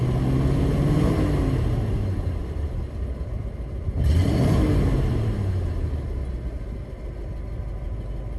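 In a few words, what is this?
truck engine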